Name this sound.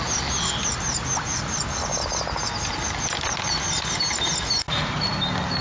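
animal chirping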